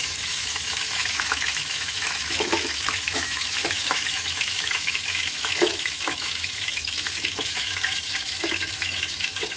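Batter-coated chicken pieces deep-frying in hot oil in a steel pan, a steady sizzle, with scattered clinks of a slotted spoon against the pan as the fried pieces are lifted out.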